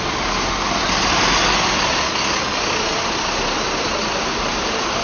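Three-axle double-decker diesel bus driving past close by and pulling away: a steady rush of engine and road noise that swells a little about a second in.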